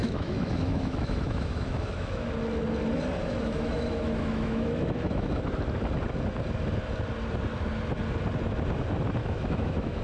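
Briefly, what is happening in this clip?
Jet boat engine running under way, its pitch stepping up and down several times with the throttle, over the rush of water and wind past the hull.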